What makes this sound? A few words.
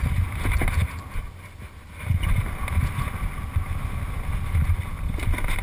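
bike riding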